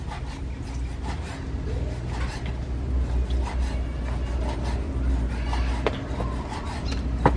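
Steel cleaver chopping raw pork on a wooden chopping board: irregular knocks of the blade striking the board, the loudest near the end. A steady low rumble runs underneath.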